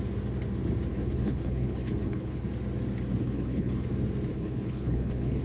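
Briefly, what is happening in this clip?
Car engine and road noise heard from inside the cabin while driving slowly on a wet road.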